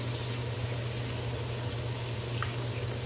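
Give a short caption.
Fatty pork belly slices sizzling in hot oil in a wok as they are pan-fried.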